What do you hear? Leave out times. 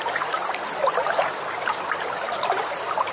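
Steady trickling of a small stream, a continuous babble of running water dotted with many small splashes.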